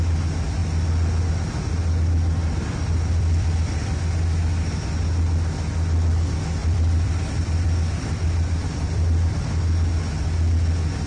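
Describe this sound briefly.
A ship under way at sea: a loud, steady low rumble of wind and engine drone, with the wash of water rushing along the hull.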